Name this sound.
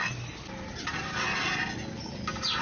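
frying food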